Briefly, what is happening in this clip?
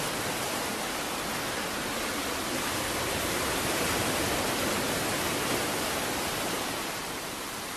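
Ocean surf.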